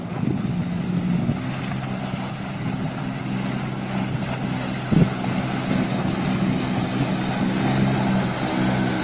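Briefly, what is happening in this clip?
Boat engine running at a steady pitch, with wind on the microphone and the wash of choppy water.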